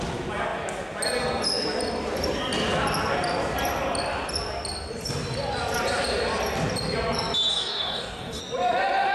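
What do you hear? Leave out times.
Basketball game on an indoor wooden court: the ball bouncing on the floor, short high sneaker squeaks, and players and spectators calling out, all echoing in a large hall.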